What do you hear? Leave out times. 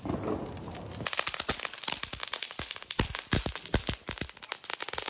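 Fireworks fizzing and crackling.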